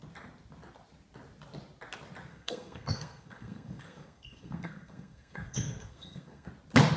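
Table tennis rally: the plastic ball clicks sharply off the rackets and the table in an irregular run of hits, with a few short squeaks of shoes on the hall floor. One much louder hit comes about seven seconds in.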